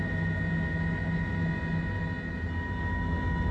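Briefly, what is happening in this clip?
Helicopter running.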